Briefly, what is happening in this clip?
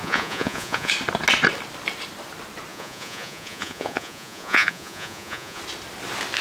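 Plastic sheeting crinkling and crackling in several short bursts as a kitten rolls and kicks on it, with quiet stretches between.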